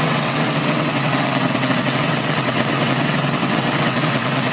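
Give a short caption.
A 1976 Mercury Trail Twister 440 snowmobile's two-stroke twin engine running.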